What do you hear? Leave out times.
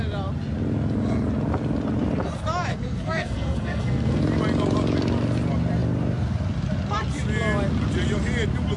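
A motorcycle engine running.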